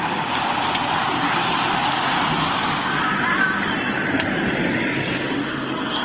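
Steady rushing noise of a bunch of racing bicycles passing close by: tyres on the road and wind on the microphone.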